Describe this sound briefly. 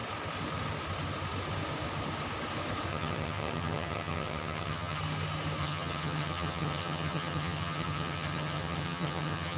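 Diesel engine of a large XCMG XE370CA crawler excavator running steadily as it digs and loads ore, with a constant high whine over the engine's drone.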